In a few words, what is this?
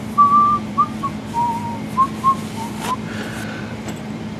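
whistling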